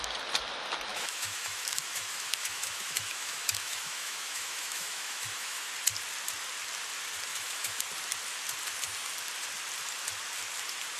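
Steady rain hiss, with irregular knocks, chops and scrapes of a compact folding shovel digging down through soil to clay.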